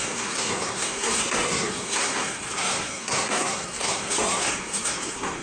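Repeated dull strikes or thuds, about two to three a second, in a steady working rhythm.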